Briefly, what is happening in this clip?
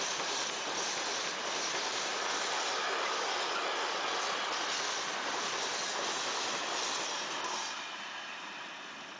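Freight train of empty stake wagons rolling past, the wheels clattering over the rails.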